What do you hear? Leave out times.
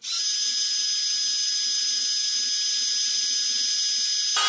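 Cordless drill driving a long bolt through a plastic hinge: a brief pulse, a short pause.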